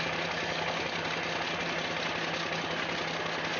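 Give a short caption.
Baldwin first-generation diesel switcher locomotive's engine running loud and steady as the locomotive moves past at close range.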